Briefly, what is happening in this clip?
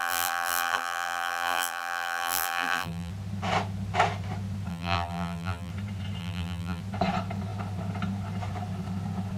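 Stick (arc) welding.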